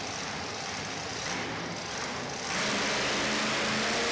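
Monster truck engine running, then revved hard about two-thirds of the way in, when the sound jumps to a very loud roar.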